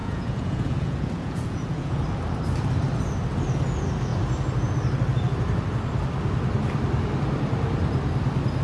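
Steady road traffic noise with a constant low engine hum.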